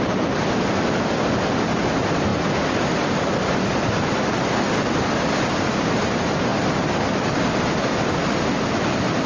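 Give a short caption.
Flood-swollen river pouring through a dam and churning in whitewater below it: a steady rushing, recorded on a cellphone.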